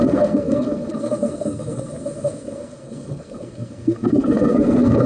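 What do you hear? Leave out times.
Scuba diver breathing through a regulator underwater.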